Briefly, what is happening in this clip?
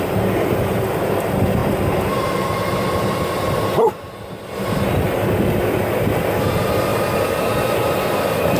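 Golf cart running along a path: a steady ride noise with a faint steady whine.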